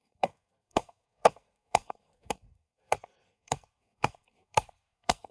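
A baton striking the spine of a Joker Nomad knife about ten times, roughly two blows a second, driving the blade through hard beech wood. The wobbly chopping base vibrates and soaks up the force, so the split takes many blows instead of two.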